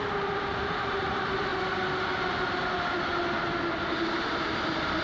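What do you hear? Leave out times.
Metro train running into the station: a steady rumble of wheels on rail, with an electric whine that slowly falls in pitch as it slows.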